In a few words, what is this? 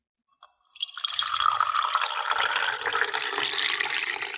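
pouring water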